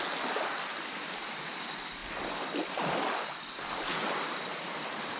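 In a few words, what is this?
waves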